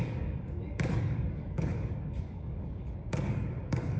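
Basketball being dribbled on a hardwood gym floor: about five loud, unevenly spaced bounces, each ringing on in the echo of the large hall.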